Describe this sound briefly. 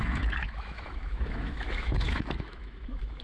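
Seawater rushing, splashing and gurgling over a surfboard's deck right at a board-mounted camera, loud and continuous with irregular sharp slaps and a low rumble of water buffeting the microphone.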